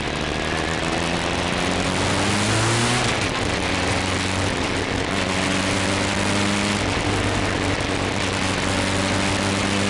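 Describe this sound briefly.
Motorcycle engine under way, heard from a camera mounted on the bike, its pitch rising several times as it accelerates through the gears and dropping back between. A steady rush of wind and road noise runs underneath.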